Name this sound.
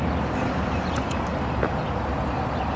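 car engine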